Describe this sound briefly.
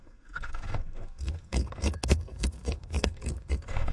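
Hand-crank can opener working around a steel can of beans.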